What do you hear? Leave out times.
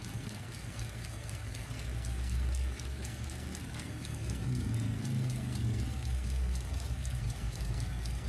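A 1957 Westclox Scotty pocket watch's pin-pallet movement ticking rapidly and evenly, with its case back open.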